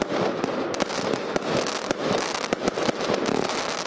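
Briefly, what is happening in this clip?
Hallmark Fireworks' Vanquish multi-shot firework firing a dense run of shots, bangs and crackling.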